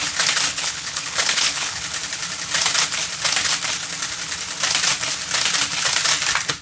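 Monroe CSA10 electro-mechanical calculator running an automatic division: a fast, dense mechanical clatter over a steady motor hum, swelling in a regular rhythm about every three-quarters of a second. It stops abruptly near the end as the division finishes.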